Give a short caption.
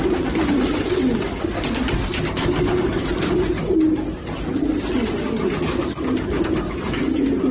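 A flock of domestic pigeons cooing, many low coos overlapping into a steady chorus, with scattered short splashes and flutters from birds bathing in water.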